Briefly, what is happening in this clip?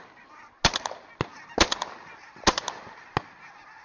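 A large flock of Branta geese (казарка) honking continuously overhead.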